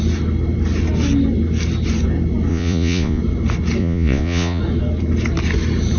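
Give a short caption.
Baseball trading cards being thumbed and slid one by one through the hand: soft card-stock rubbing with scattered light flicks and taps, over a steady low hum.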